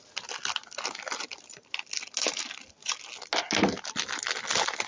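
Packaging crinkling and rustling as a boxed fridge magnet is handled and opened: irregular crackles and clicks, loudest about four seconds in.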